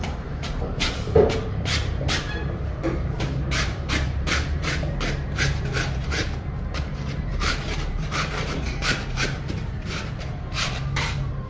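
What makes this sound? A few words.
paint scraper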